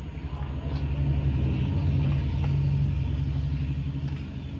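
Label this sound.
spatula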